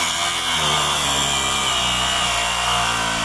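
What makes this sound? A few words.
angle grinder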